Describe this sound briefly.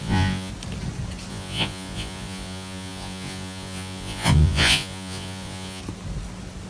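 Diamond-painting drill pen pressing round resin drills onto the canvas.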